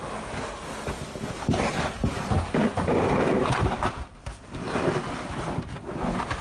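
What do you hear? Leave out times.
Snow shovel scraping along the ground and scooping packed snow, in uneven gritty bursts of scraping and crunching snow.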